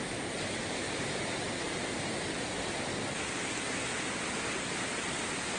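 Steady rushing noise of a swollen, muddy river in flood pouring over rocks and a low concrete weir spillway.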